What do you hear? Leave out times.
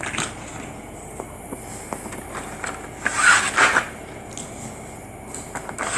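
Plastic packaging and a cardboard box being handled during unboxing: irregular bursts of crinkling and rustling with sharp crackles and quiet gaps between them.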